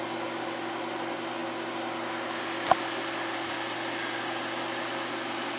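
Microwave oven running with aluminium foil inside: a steady hum and fan noise with one steady mid-pitched tone, and no arcing or crackling from the foil. A single sharp click about three seconds in.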